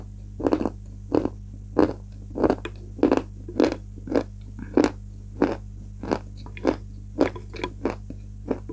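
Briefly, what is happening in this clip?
Close-up biting and chewing of crunchy food.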